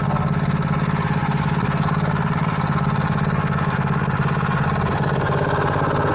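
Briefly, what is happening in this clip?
A small engine running steadily.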